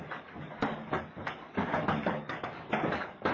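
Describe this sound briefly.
Heavy hailstorm.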